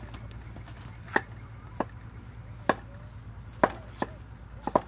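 Cleaver chopping peeled potatoes on a round wooden chopping block: about seven sharp knocks at uneven spacing, two quick double strikes near the end.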